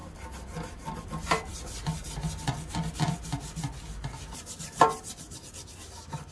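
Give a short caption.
A toothbrush scrubbing a rusty, paint-cracked metal license plate: rapid rasping back-and-forth strokes of bristles on metal, with a few sharper clicks.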